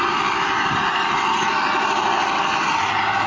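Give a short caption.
G-scale model diesel locomotive in Santa Fe livery pulling boxcars along garden railroad track.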